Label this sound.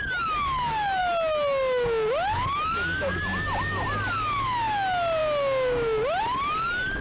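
siren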